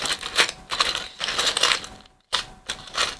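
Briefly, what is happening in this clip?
Small metal trinkets clinking and rattling against each other as hands rummage through a compartmented box of metal odds and ends: a quick, uneven run of clicks and clinks with a couple of brief pauses.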